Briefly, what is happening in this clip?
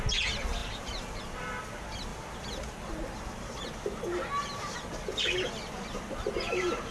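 Fantail pigeons cooing faintly, with short high chirps of small birds in between.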